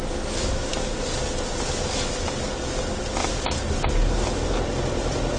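Car driving slowly along a snow-covered road, heard from inside the cabin: a steady low rumble of engine and tyres, with two faint ticks about halfway through.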